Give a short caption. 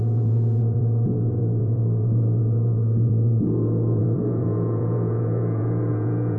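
Tuned moon gong played with felt-headed mallets: a steady, sustained wash of tone with a strong deep fundamental and many overtones.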